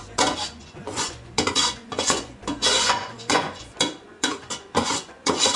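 Metal spoon scraping and knocking against the inside of a cooking pot in quick, rhythmic strokes, about two or three a second, as cooked rice is stirred to mix in the saffron colouring.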